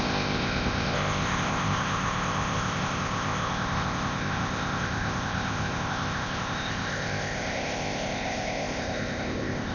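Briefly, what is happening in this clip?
Champion 100520 8750-watt open-frame inverter generator's gasoline engine running steadily just after its electric start.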